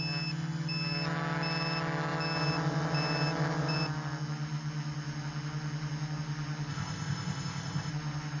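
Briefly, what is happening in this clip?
Multirotor drone's motors and propellers buzzing steadily, heard from the drone's own onboard camera.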